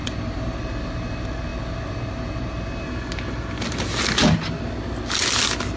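Handling of an opened air fryer's sheet-metal housing on newspaper: a single knock about four and a half seconds in, then a short rustle, over a steady low hum.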